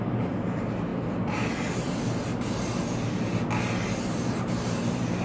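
Felt-tip permanent marker drawn across paper on a clipboard: a scratchy rubbing that comes in strokes of about a second each, starting a little over half a second in. A steady low hum runs underneath.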